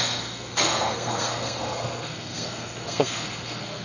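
Compressed air hissing from the air-driven hydraulic pump of a flange bolt-tensioning rig, surging at the start and again just under a second in, over a steady low hum. A short metallic ping a little after three seconds.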